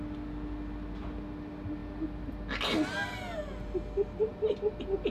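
A woman bursts into a high, squealing laugh about halfway through, falling in pitch. It breaks into quick, breathy bursts of laughter, several a second. A steady hum runs under the first half.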